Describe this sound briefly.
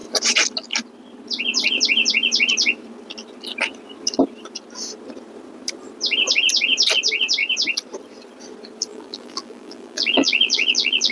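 A songbird singing the same short, high, fast trill of repeated notes over and over.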